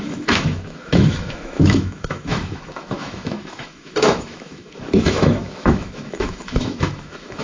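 Footsteps walking over fallen ceiling tiles and plaster rubble, an uneven series of crunching, scraping steps.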